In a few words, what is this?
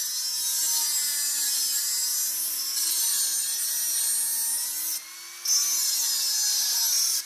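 power tools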